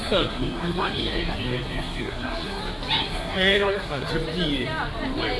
Chaotian Temple, Beigang Township - Walking in the temple inside
Walking in the temple inside